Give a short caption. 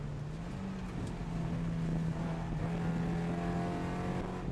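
Porsche 944 race car's four-cylinder engine heard from inside the cockpit at racing speed, its pitch climbing and dropping repeatedly as the driver works the throttle and gears, over steady wind and road noise.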